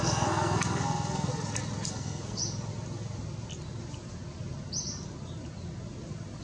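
Outdoor ambience: a steady low hum, with short high chirps about every two and a half seconds and a few faint clicks.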